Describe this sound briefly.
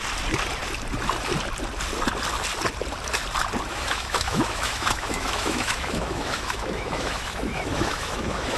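Water of the flooded River Regen rushing and splashing in a dense, continuous patter, with wind rumbling on the microphone.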